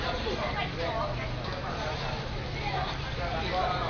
Walking through the traditional market, Small alley
21 July 2015, 08:38